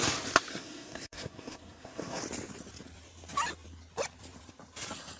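Nylon fabric and frame of a Clam flip-over ice shelter being handled during packing up: scattered rustles and a few short scrapes and knocks over a low steady hum. Sharper clicks of the camera being handled come first, before a sudden change about a second in.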